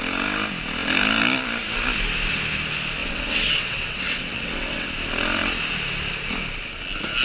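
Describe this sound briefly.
Suzuki RM-Z450 four-stroke single-cylinder dirt bike engine ridden hard, revving up and easing off again and again as it climbs through the gears, heard from the rider's helmet camera.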